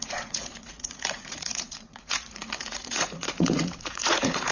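Foil wrapper of a Pokémon booster pack crinkling and tearing as it is opened by hand: irregular sharp crackles, loudest about two seconds in and again near the end.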